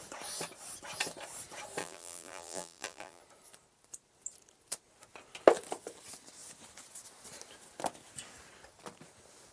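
Hands handling a bicycle wheel and its rubber tire: rubbing and scuffing with many light clicks and knocks, busiest in the first few seconds. A sharp knock comes just before the middle and a smaller one later.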